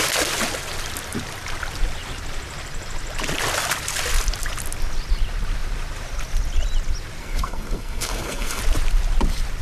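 Splashing and knocks as a hooked bass is played at the surface beside a bass boat and netted, with a few sharp strokes near the start, about three and a half seconds in and near the end. A low rumble builds from about halfway.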